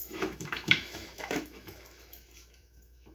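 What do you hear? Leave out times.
Dog eating from a slow feeder bowl: irregular clicks and clatter of food and muzzle against the bowl, with wet chewing and licking between them.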